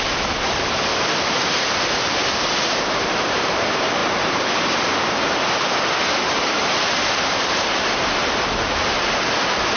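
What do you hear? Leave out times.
Steady wash of sea surf, with wind on the microphone.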